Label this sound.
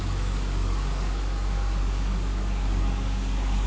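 hum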